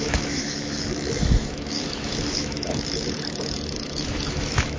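Spinning reel being wound in on a hooked fish, its gears whirring steadily. A dull knock comes about one and a half seconds in, and a sharp click near the end.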